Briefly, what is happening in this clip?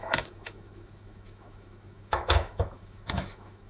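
Short clicks and light knocks as wire leads are clipped onto the terminals of a plastic circuit-kit bulb holder and the parts are handled on a desk: about five irregular clacks.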